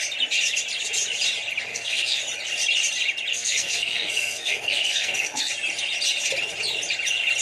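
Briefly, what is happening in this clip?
Caged budgerigars chattering without a break: dense, overlapping chirps and squeaky warbles.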